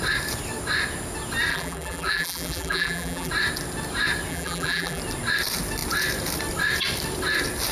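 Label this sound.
chicken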